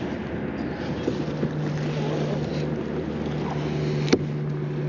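Wind on the microphone and river water lapping at a kayak. A steady low hum joins about a second in, and there is a single sharp click just after four seconds.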